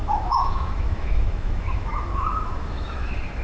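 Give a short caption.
Open-air riverbank ambience: a steady low rumble of wind on the microphone, with birds calling now and then.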